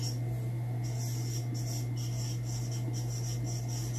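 Marker pen writing on a whiteboard: a run of short strokes, heard over a steady low hum.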